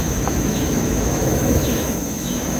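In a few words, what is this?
train horn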